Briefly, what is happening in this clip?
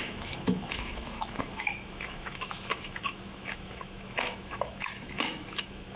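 Close-up mouth sounds of a person biting and chewing fried chicken eaten by hand: irregular crunchy bites, smacks and clicks all through, over a faint steady hum.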